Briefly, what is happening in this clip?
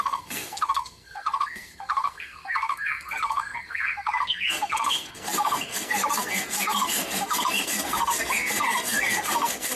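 Water splashing and trickling with small clicks.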